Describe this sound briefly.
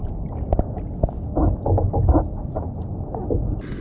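Kayak paddle strokes dipping and pulling through the water, with water sloshing and splashing against the hull, heard muffled.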